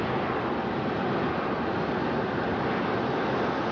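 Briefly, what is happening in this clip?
Steady road and wind noise inside a moving car's cabin, an even rushing hiss with no breaks.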